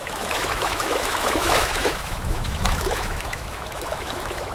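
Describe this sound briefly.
Steady running-water noise, like a stream or bubbling water.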